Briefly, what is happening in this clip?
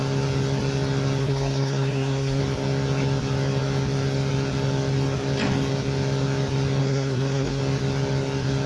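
A faint, steady low hum.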